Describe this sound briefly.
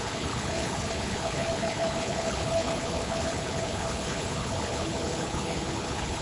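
Water from a small waterfall spilling over a wide rock ledge into a shallow pool, a loud, even rush.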